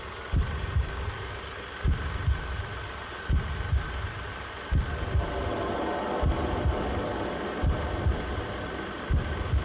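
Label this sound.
thumps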